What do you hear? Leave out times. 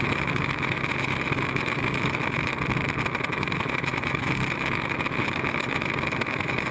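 Sport motorcycle engine running at road speed under a steady rush of wind and road noise, its pitch shifting a little as the rider rolls the throttle on and off through the bends.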